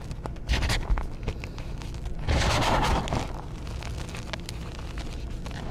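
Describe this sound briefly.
Hands squeezing and crumbling crushed reformed gym chalk powder: dry crunching and crackling throughout.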